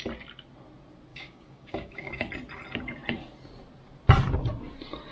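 Plastic bottle of alcohol and potash solution being handled, with small clicks and faint liquid sounds. A loud thump comes near the end.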